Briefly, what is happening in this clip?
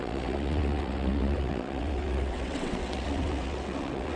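Sea surf washing and breaking against rocks, with wind on the microphone.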